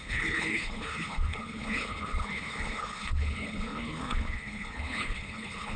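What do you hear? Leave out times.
KTM 85 dirt bike's small two-stroke engine running at low revs with a few short changes in pitch, heard close on the bike, with irregular low thumps and clicks.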